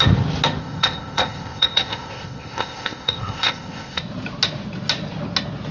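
Sharp metallic clicks with a short ring, about two a second and slightly irregular, from a socket wrench being worked on the clutch nut of a stripped-down motorcycle engine.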